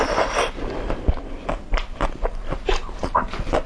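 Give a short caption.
Close-miked biting and chewing of a frozen ice-cream bar: irregular crunching, mouth clicks and smacks.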